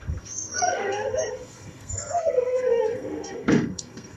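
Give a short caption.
Dog whining in three drawn-out, wavering calls.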